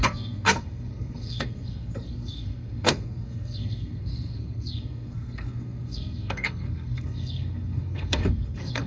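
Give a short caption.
Scattered sharp metal clicks and knocks.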